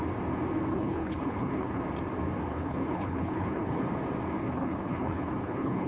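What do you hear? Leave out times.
Steady cockpit noise of a Hawker 850XP business jet in descent: the rush of air over the cockpit with the drone of its twin turbofan engines beneath, holding even throughout.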